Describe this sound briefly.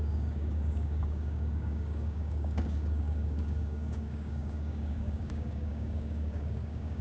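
Large motor yacht's engines running during docking: a steady low drone with a faint hum above it and a few light clicks.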